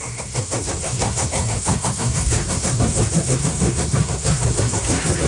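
A steady, fast-pulsing engine-like rattle that starts suddenly and keeps an even level.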